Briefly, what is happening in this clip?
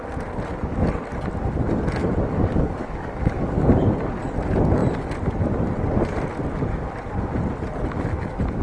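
Wind buffeting the microphone of a bicycle-mounted action camera while riding, with the rumble and light rattling of the bicycle rolling over brick paving.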